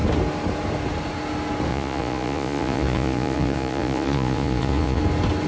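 Suzuki 140 outboard motor running at speed with a steady whine, under a loud rush of wind and water spray off the hull.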